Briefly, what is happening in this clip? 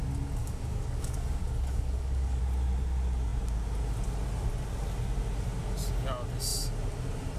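2020 Mercedes-AMG CLA 45's turbocharged 2.0-litre inline-four running with a steady low drone.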